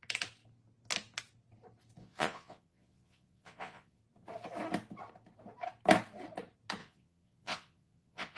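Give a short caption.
Silicone push-pop fidget toys being pressed by fingers: the bubbles pop in quick, irregular runs of sharp clicks.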